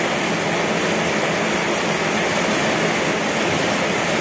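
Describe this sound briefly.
Rain falling steadily: an even hiss with no breaks or changes.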